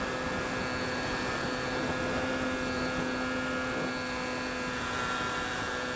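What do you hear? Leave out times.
RC model airplane's motor and propeller running in flight, heard from a camera on board, with wind rushing past. The pitch holds steady.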